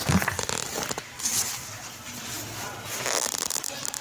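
Handling noise close to the microphone: a sharp thump with a few clicks, then about a second of rustling and scraping near the end.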